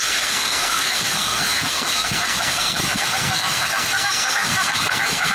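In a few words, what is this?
wild dogs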